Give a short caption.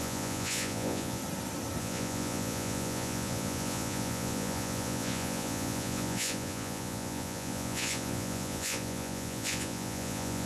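Hand-held powder coating gun spraying powder.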